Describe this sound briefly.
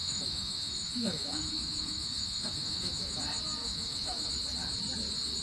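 Insects chirring steadily: a continuous high-pitched shrill with a faster, rapidly pulsing trill above it.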